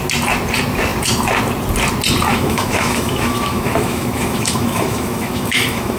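A person chewing a mouthful of soft curry rice, close-miked: quiet wet chewing and smacking with scattered faint clicks, one sharper click near the end.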